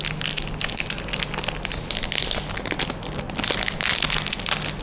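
Plastic wrapper of a KitKat chocolate bar crinkling and crackling as it is unwrapped by hand. The quick, irregular crackles grow louder about halfway through and again after about four seconds.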